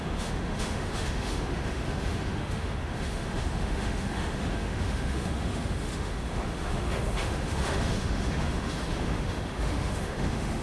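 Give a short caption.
Steel-wheeled coal hopper cars of a freight train rolling past in a steady, heavy rumble, with irregular clicks of the wheels over the rail joints.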